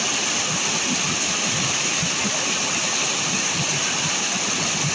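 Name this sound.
waterfall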